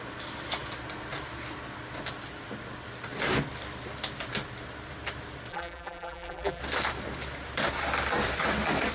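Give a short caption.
Knife cutting the packing tape along the top of a cardboard shipping box, with irregular clicks and scraping strokes and the cardboard flaps rubbing and knocking as they are pulled open.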